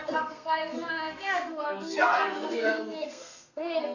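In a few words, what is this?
child crying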